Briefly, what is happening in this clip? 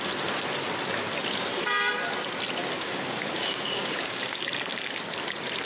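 Hot oil sizzling steadily as batter-coated bajji fritters deep-fry in a kadai.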